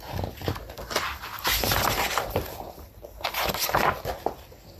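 Paper rustling and soft knocks as a picture book is opened and its pages are turned, in two stretches with a brief pause about three seconds in.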